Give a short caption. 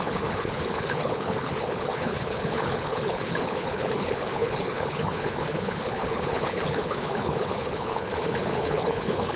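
Shallow mountain stream rushing and splashing over rocks in a steady, unbroken flow.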